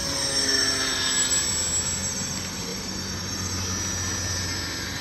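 Radio-controlled model seaplane's motor and propeller running in flight with a high-pitched drone, its pitch dropping about a second in as it passes.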